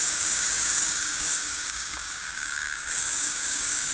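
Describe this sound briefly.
Enduro dirt bikes riding along a dirt trail, the engine and wind heard as a steady, harsh hiss through a small onboard camera microphone.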